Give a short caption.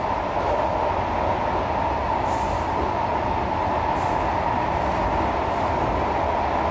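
SMRT C151A electric metro train running at speed, heard from inside the passenger car: steady rolling noise with a constant mid-pitched drone over a low rumble.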